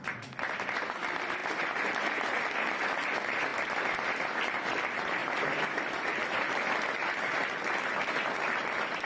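Crowd applauding: loud, dense clapping that starts abruptly under half a second in and holds steady.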